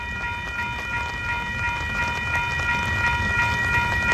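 Railroad crossing bell ringing on and on, over the low rumble of a slow-moving freight train that grows slowly louder.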